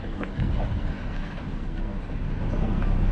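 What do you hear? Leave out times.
Car engine and tyre noise heard from inside the cabin as the car rolls slowly over a dirt car park.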